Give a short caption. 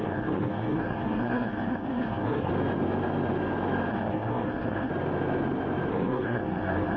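A landed fire department helicopter running on the ground with its rotors turning: a steady turbine whine over the rotor noise.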